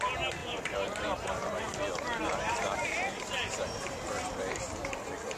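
Indistinct voices of players and spectators calling and chattering across a baseball field, with a few sharp clicks among them.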